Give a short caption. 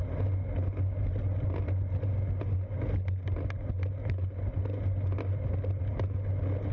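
Steady, loud low drone of wind and road vibration at a seat-post-mounted GoPro Hero 2 as the bicycle rolls along, with a few light knocks scattered through it.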